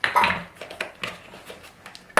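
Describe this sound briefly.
Small metal paint and hardener tins knocking and clinking as they are handled and set down on a tiled floor: a string of sharp clinks and knocks.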